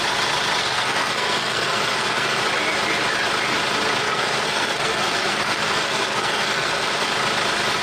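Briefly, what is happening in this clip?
Fire engine's diesel engine running steadily at idle, with a hose line connected to its pump.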